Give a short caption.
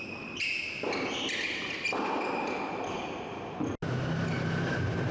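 Tennis balls struck by rackets and bouncing during a rally, with the hits and bounces echoing in a large covered hall.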